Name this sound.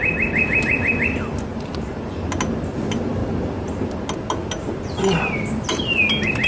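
songbird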